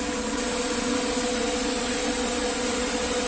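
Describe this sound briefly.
5XZC mung bean cleaning machine running.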